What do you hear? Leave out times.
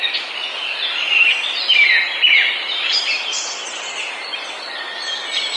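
A chorus of many birds calling and chirping together, short high calls and trills overlapping.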